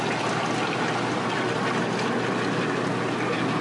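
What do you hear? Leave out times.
Steady rush of water circulating in reef aquarium systems, with a low, steady hum underneath.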